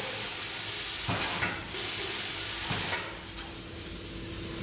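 Compressed air hissing steadily, with a short dip just before two seconds in; a steady hum joins about three seconds in as the hiss softens.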